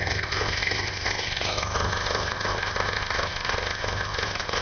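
Diesel tractor engine running steadily as it pulls a tillage implement across the field, giving a continuous low drone.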